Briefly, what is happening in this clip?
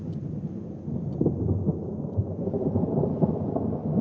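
Thunder.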